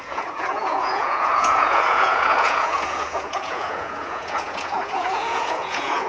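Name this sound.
chicken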